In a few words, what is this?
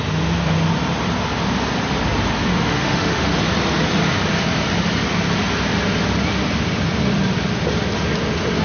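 background noise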